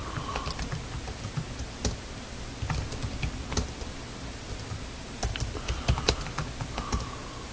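Typing on a computer keyboard: faint, irregular key clicks with short pauses between them.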